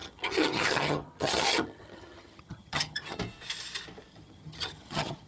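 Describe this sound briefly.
Sheet metal scraping and sliding over metal and wood in a few long rasping strokes, with scattered clicks and knocks between them, as a wood stove's sheet-metal tray is slid into place and parts are fitted.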